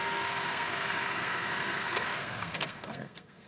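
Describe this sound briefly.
A 2004 Acura TSX's 2.4-litre four-cylinder engine idling rough, heard from inside the cabin: it is misfiring, with one or more cylinders not burning their fuel.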